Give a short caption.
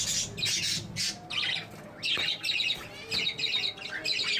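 Caged budgerigars chirping and squawking, a busy, continuous chatter of many rapid short calls from several birds, rising to louder bursts at times.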